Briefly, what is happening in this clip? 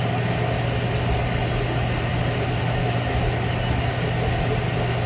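Ortur Laser Master 2 diode laser engraver running an engraving job: a steady hum and whir from its laser module's cooling fan and stepper motors.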